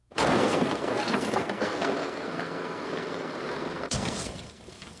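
A passenger van crashing down from a bridge. A sudden loud crash about a third of a second in is followed by a few seconds of dense crunching and tumbling, then a second sharp impact near the end before it dies away.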